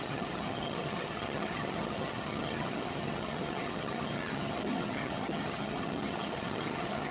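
Hazara Express passenger train running along the track: a steady running noise, broken about four and a half seconds in by two sharp clacks less than a second apart.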